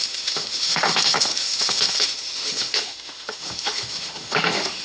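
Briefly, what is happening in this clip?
Rustling and shuffling of people moving about.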